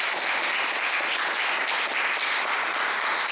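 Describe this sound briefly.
Audience clapping in welcome.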